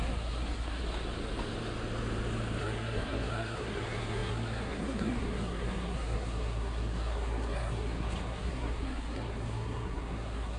amsterdam. herengracht, water birds and a boat
a water bird family passing by on the herengracht channel followed by a classical amsterdam channel motor boat
international city scapes - social ambiences and topographic field recordings